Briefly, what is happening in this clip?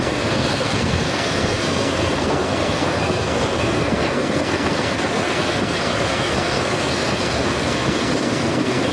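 A long freight train of trailers and containers on flatcars rolling past close by at speed: a steady, loud rumble of wheels on the rails that doesn't let up.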